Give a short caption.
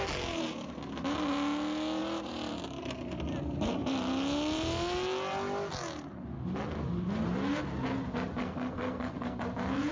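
Ford Mustang GT's V8 revving up and falling back over and over as the car spins donuts, its rear tyres squealing.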